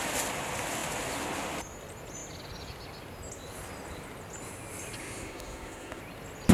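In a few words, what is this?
footsteps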